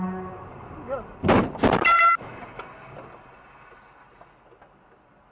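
Car horn blaring in a steady low tone that cuts off just under half a second in, followed about one and a half seconds in by a few very loud abrupt blasts and a short higher-pitched horn toot, as a van cuts across in front of the car.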